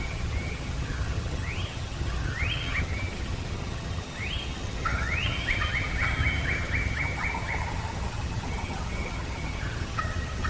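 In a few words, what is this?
wild turkey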